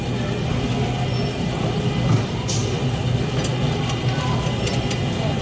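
Coinstar coin-counting kiosk running its coin-sorting mechanism, a steady mechanical whir with scattered clicks, as the machine catches up on counting the last of the deposited coins.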